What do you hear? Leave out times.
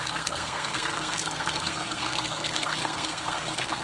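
Thick tamarind curry boiling hard in a pan: a steady bubbling with small pops.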